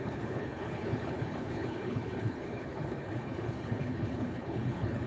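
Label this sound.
train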